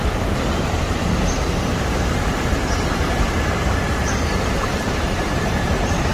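Steady outdoor background noise with a deep rumble, with a few faint, short high chirps now and then.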